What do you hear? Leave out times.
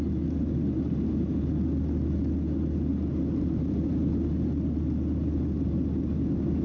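Steady cabin noise of a Boeing 737-700 climbing after takeoff, heard inside the cabin: an even, low rumble of the CFM56-7B engines and airflow that holds constant throughout.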